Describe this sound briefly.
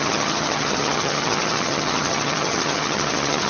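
A hall of Picanol weaving looms running together, a dense, steady mechanical din with a rapid clatter from the beating of the reeds.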